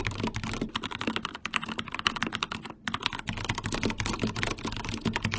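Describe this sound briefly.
Continuous fast touch-typing on a Keychron K2 mechanical keyboard with Gateron Red linear switches: a dense patter of keystrokes, broken by a few brief pauses.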